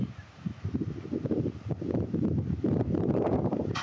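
Wind buffeting a phone's microphone: an irregular, gusting low rumble that grows stronger in the second half.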